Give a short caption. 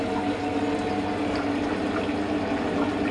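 Homemade copper pot still running: a steady rush of moving liquid with a constant mechanical hum, and a few faint clicks.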